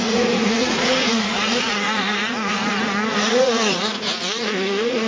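KTM 85cc two-stroke dirt bike engine racing on a motocross track, its pitch rising and falling rapidly as the rider works the throttle.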